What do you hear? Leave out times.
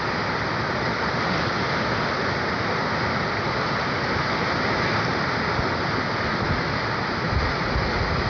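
Fast-flowing river rushing over rapids: a steady, even rush of water.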